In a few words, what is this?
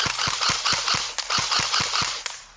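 airsoft gun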